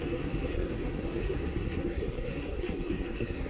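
Electric arc welding on a steel pedestal tube: a steady, unbroken crackle of the arc.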